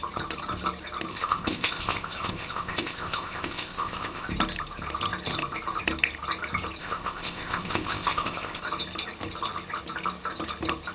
Sound effects > Natural elements and explosions
pluie tuyau Gouttière 2 Villy
Water flowing at the output of a pipe, close up recording, water drops hit the zinc, birds sing in the background.
flow, drizzle, ecoulement, drops, zinc, birds, pipe, pluie, gutter, rain, dripping, gouttiere, water, drain-pipe, field-recording, downspout, crachin